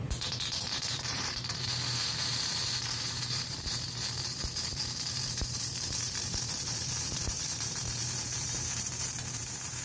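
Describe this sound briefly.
MIG welding arc crackling and hissing as it fills the bore of a small steel sprocket with weld, set hot at 200 amps with a high wire feed.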